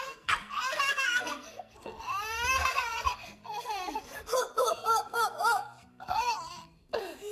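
A baby and young children laughing and giggling in repeated short bursts, with a quick run of laughs in the second half.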